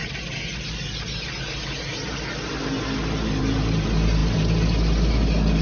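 Automatic car wash machine heard from inside the car: water spray hissing on the windshield and body, then from about halfway through a low, steady drone of the wash machinery that grows louder as it moves over the car.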